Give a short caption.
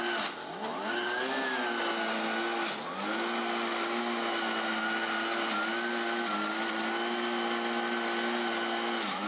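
Handheld petrol blower-vacuum running at high speed as it sucks a stinging-insect nest into its bag.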